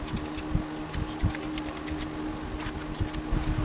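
Steel tuckpointing tool and trowel scraping and clicking as wet mortar is pushed into a cracked joint of a concrete-block foundation wall: many short, sharp scrapes and taps, over a steady low hum.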